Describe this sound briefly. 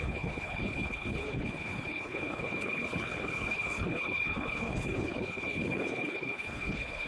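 Distant USAF F-35A's Pratt & Whitney F135 jet engine running on the runway: a steady high whine over an uneven low rumble.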